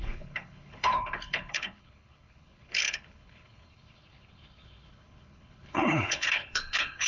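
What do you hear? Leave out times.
A steel wrench clicking and clinking against a steel sway bar disconnect link as its jam nut is worked, in short runs of light metal taps.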